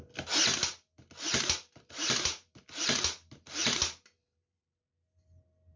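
Fujiwara 20V cordless electric nailer firing five nails in quick succession into a laminated particleboard strip in its fast mode. Each shot is a short, sharp mechanical burst, evenly spaced a little under a second apart.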